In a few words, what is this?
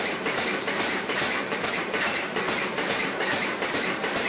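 hammer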